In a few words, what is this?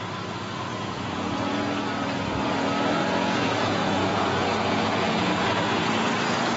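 scooter engine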